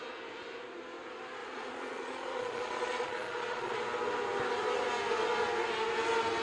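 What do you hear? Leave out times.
A field of winged micro sprint cars racing on a dirt oval, their high-revving 600cc motorcycle engines rising and falling in pitch as they go around.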